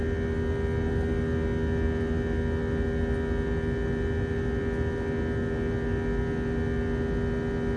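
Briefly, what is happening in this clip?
Cabin noise of an Airbus A320-232 from a window seat beside its IAE V2500 turbofan engine in the climb: a steady hum with several held tones over rushing air.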